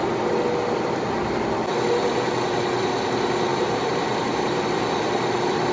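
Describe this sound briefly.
Workshop machinery running.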